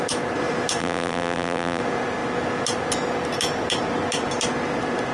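iWiss SN-2549 ratcheting crimping tool clicking as it is worked on a tiny wire terminal: about eight sharp, irregular clicks, several spaced close together in the second half. A faint steady hum sits underneath.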